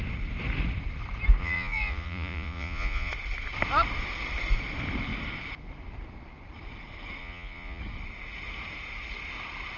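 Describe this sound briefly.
Wind on the microphone and small waves washing in the shallows, a steady rushing noise.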